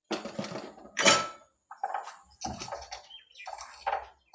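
A spoon clattering and scraping against a stainless-steel bowl while spices are added, in about six short bursts, the loudest about a second in.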